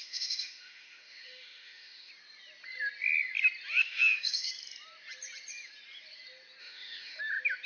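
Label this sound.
songbird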